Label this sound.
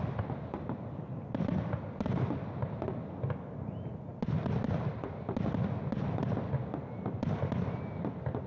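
fireworks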